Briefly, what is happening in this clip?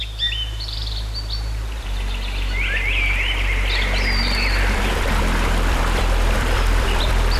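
Birds chirping and calling over the steady rush of a shallow, rocky stream.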